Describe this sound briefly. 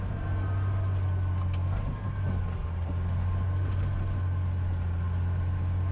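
Caterpillar D10T bulldozer heard from inside its cab.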